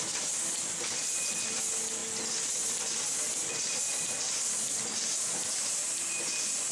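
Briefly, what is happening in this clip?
Potting-line machinery and pot conveyor running: a loud, steady hiss with a few brief high tones here and there.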